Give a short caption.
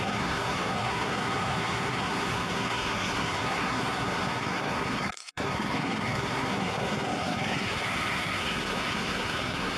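Loud, steady cabin noise of a Helijet Sikorsky S-76 helicopter in flight: engine and rotor drone.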